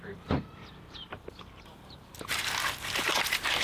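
Chip-shop paper wrapper crinkling and rustling as a piece of battered deep-fried cheese is handled on it, starting about two and a half seconds in and growing loud. There is a single soft thump about half a second in.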